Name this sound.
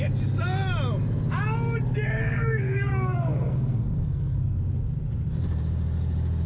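truck engine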